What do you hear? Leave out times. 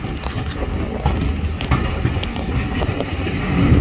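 Passenger carriage of a steam-hauled heritage train in motion: a steady running rumble with wheels clicking over rail joints and short wheel squeals.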